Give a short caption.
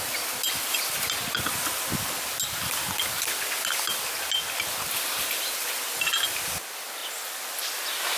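A spoon clinking and tapping against glasses, cups and a glass mixing bowl while ingredients are spooned and stirred: a quick, irregular run of light clinks.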